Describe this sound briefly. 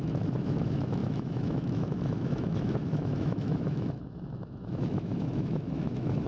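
Cabin noise of an Airbus A330-300 on its takeoff roll.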